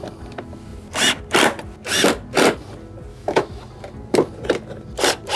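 A run of short, rough bursts from a cordless impact driver driving screws into a plastic storm-drain channel. The bursts begin about a second in, about nine in all.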